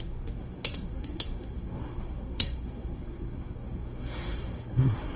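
Light clicks and taps of carbon-fibre drone frame parts, small screws and hex drivers being handled on a silicone work mat during frame assembly, the sharpest clicks about a half and two seconds in.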